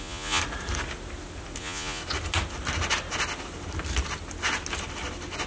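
Sump pump power cords being handled and wrapped against a plastic discharge pipe: soft rustles and light scattered taps, with one sharp click about two seconds in.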